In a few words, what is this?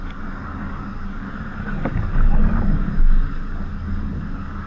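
kayak water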